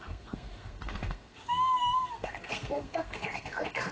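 A young child's voice giving one high, drawn-out squeal about two seconds in, held level and dipping at the end, a playful imitation of a horse's whinny ("히잉"); short vocal sounds follow near the end.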